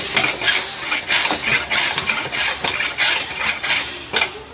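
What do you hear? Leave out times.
Water sloshing and splashing in a plastic basin as an inflated inner tube is pushed under and turned, checking the fresh patch for leaks.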